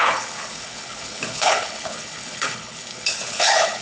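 Chopped kale stems, bacon and calabresa sausage sizzling in a pot over high heat as the last of the cooking liquid boils off, with a spoon scraping through them in about four short stirring strokes.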